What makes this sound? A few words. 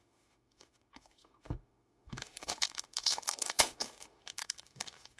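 foil wrapper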